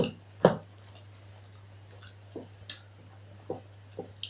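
A few short, soft clicks and taps at close range, the two loudest within the first second and fainter ones scattered after, over a faint steady hum.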